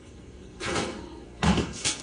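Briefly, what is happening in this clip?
Metal kitchen tongs clicking.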